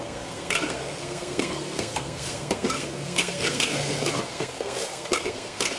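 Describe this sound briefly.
Stir-frying in a wok: a metal spatula repeatedly scraping and clanking against the pan while food sizzles in hot oil.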